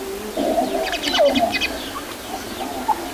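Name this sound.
francolin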